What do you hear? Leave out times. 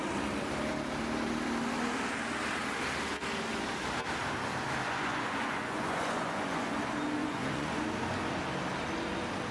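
Steady city traffic noise.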